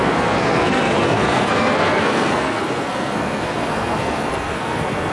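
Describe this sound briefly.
Sea surf washing in over a shallow beach.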